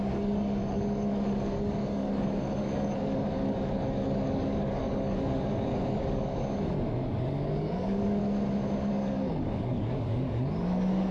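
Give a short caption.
Sea-Doo personal watercraft engine running hard at a steady high pitch.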